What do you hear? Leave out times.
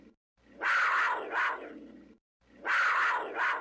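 A big cat's snarling growl, given as a panther.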